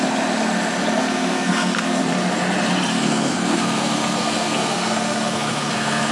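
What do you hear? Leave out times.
Saltwater aquarium system running: a pump hums steadily over the constant sound of water trickling and splashing through the plumbing.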